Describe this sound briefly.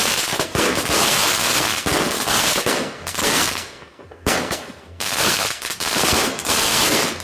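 Terremoto 50-shot firework cake firing.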